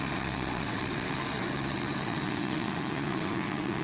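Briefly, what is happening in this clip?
Diesel engines of a JCB backhoe loader and a Shantui wheel loader running as they dig and load soil, a steady drone.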